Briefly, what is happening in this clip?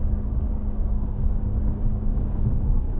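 Four-wheel-drive vehicle's engine heard from inside the cab as it creeps along a snowy trail, its low hum shifting in pitch a few times. Occasional knocks and rattles from the body.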